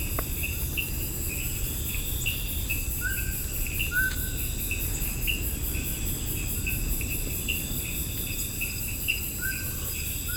內文村, Mudan Township, Pingtung County - Night mountains
Night mountains, Traffic sound, birds sound, Insect cry, Frog croak
Mudan Township, 199縣道